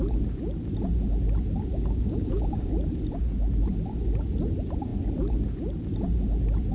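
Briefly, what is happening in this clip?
Continuous bubbling, gurgling water over a low rumble: an underwater ambience of rising bubbles and moving water.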